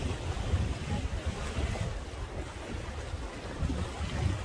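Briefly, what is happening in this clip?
River rapids rushing past a moving riverboat, with wind buffeting the microphone in a gusty low rumble.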